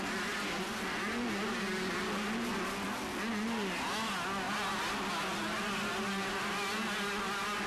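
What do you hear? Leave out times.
Several motocross dirt bikes racing on a dirt track, their engines loud and revving up and down without a break as the riders work the throttle.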